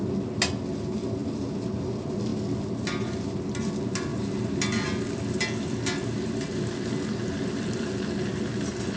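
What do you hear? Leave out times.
Hotteok frying in a flat griddle tray of shallow oil: a steady sizzle, with a few sharp clicks.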